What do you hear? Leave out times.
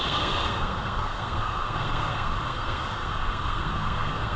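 Wind buffeting the microphone over the low running of a Honda Navi's small air-cooled single-cylinder engine while riding.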